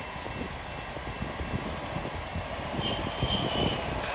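Ford F-250 hi-rail pickup rolling along the rails, its hi-rail wheels rumbling on the track. From about three seconds in, the wheels give a thin, high squeal.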